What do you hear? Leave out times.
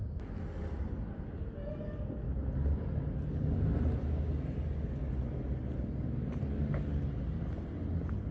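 City street ambience: a steady low rumble with a few faint clicks.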